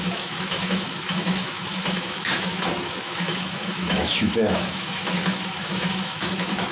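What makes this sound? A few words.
electric motor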